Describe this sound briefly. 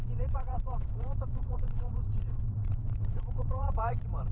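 Steady low drone of a Volkswagen Polo sedan driving, engine and road noise heard from inside the cabin, with a man's voice talking over it at times.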